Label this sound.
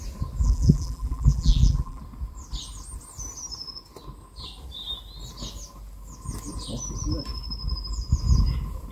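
wind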